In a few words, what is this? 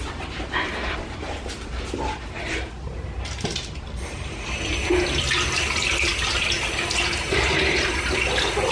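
water tap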